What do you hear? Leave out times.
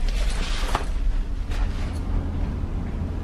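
Steady low hum of a ferry's engines and machinery, heard inside the passenger deck.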